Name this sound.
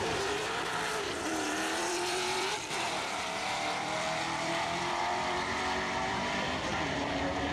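car engine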